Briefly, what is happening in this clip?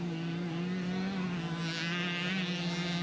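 Several small two-stroke moped engines running together at high revs, holding a fairly even pitch with their buzz overlapping.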